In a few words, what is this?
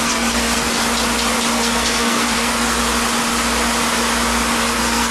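ticking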